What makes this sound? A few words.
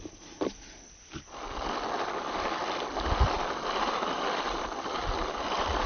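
insects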